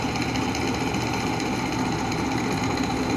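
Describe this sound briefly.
Drill press running steadily with its 17/64-inch twist bit cutting through a small steel armor plate, a high ringing tone riding over the motor hum.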